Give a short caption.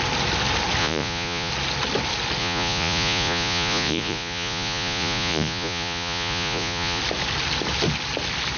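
Steady rushing and splashing of a fountain as a car drives up and stops beside it.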